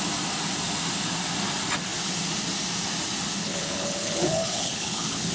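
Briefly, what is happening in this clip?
Steady loud hiss of steam escaping around the cylinders of BR Western Region 0-6-0 pannier tank No. 1501.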